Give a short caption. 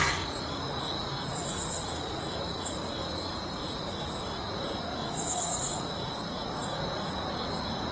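Crickets chirring steadily in a high, continuous drone.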